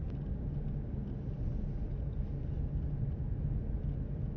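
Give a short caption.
Steady vehicle road noise heard from inside a moving car: a continuous low rumble of tyres and engine with a steady drone running through it.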